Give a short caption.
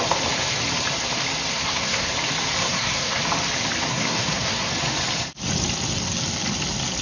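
Hot oil in a large aluminium pan deep-frying crinkle-cut fries, a dense, steady sizzle.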